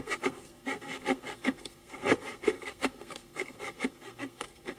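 Playing-card shims scraping as they are pushed and worked into the voice-coil gap of an Altec Lansing 846B woofer, in a quick, irregular run of strokes, several a second. The shims are meant to re-centre a voice coil that rubs.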